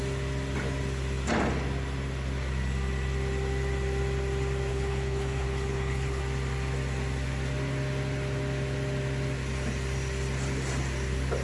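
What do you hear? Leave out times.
Volvo EC220DL crawler excavator's diesel engine running at a steady pitch while the boom and bucket are worked, with a few sharp metallic clanks.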